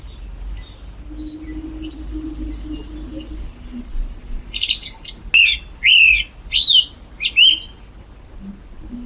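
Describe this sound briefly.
Songbirds singing: a run of short chirps and quick trill phrases, coming in clusters with a few brief lulls.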